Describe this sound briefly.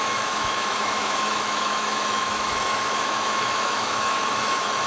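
Electric drill running steadily with a felt polishing wheel in its chuck as a steel bowie knife blade is polished against it: a noisy, steady motor whine over a rushing hiss.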